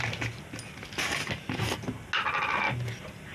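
Kitchen utensils and a jar being handled: clinks and scrapes of a steel spoon and jar, with a sharp clatter and a brief quick rattle about two seconds in.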